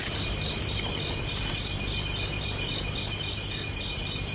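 Crickets chirping in a steady chorus of rapid, evenly repeating pulses, with a second, higher insect call pulsing above it.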